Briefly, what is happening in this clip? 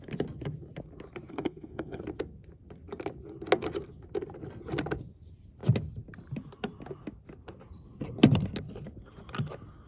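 Latches and lid of a Sheffield Field Box plastic lock box being worked by hand.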